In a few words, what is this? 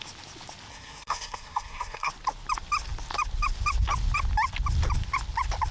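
puppy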